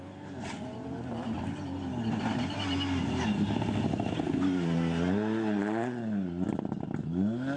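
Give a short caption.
Ford Fiesta rally car engine at full stage pace, its pitch climbing and dropping again and again through gear changes and lifts for corners as the car approaches and passes.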